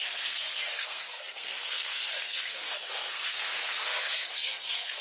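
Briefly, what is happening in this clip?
Elephants drinking.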